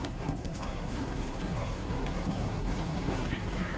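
Fire brigade vehicle driving on a rough forest dirt track, heard from inside the cab: a steady low engine and road rumble with frequent short knocks and rattles from the body and loose gear over the bumps.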